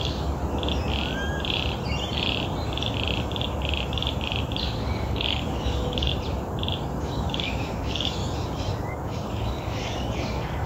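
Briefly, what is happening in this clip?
Frogs calling in quick runs of short repeated notes, mixed with birds chirping and calling, over a low steady rumble.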